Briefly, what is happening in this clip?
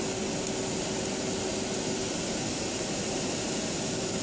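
Small sharp clicks of a screwdriver and wire ends at the screw terminals of a switch-mode power supply's terminal block as the AC cable is fastened.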